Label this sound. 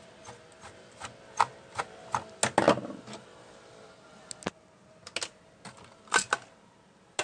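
plastic handling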